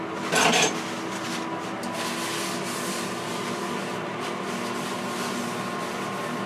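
Paper towel rubbing across a kitchen countertop in wiping strokes, over the steady hum of an air fryer oven's fan. A brief loud noise comes just under a second in.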